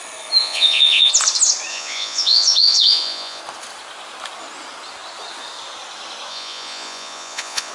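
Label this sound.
bird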